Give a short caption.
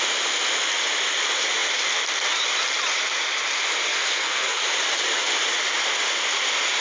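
Small waves breaking and washing up a pebble beach, a steady rushing noise, with faint voices of bathers.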